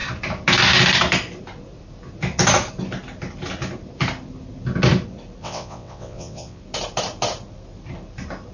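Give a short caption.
Typing on a custom mechanical keyboard built on a DZ60RGB board with Akko CS Matcha switches.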